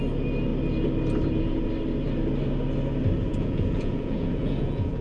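Tractor engine running at a steady speed with machinery, a constant rumble with a steady pitch. It drops off near the end.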